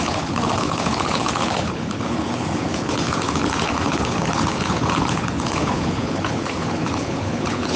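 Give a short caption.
Sticky pineapple-chicken sauce simmering in a pan: a steady crackle of many small pops as the sauce reduces and thickens.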